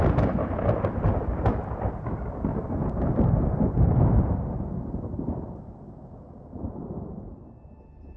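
A thunderclap: a sudden crack with crackling, then a rolling rumble that fades away over several seconds.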